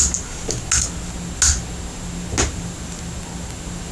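Computer keyboard keystrokes as a terminal command is typed and entered: about five separate key clicks spread over the first few seconds, the sharpest about one and a half seconds in.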